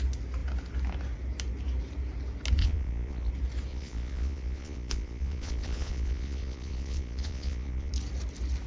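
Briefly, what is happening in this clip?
Dalle khursani (round chili) peppers being snapped off the plant by hand.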